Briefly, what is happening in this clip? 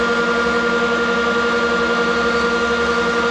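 Wood lathe running steadily: a constant electric hum with a few held tones, over a faint hiss as the turning tool cuts a spinning blank of cactus wood and resin.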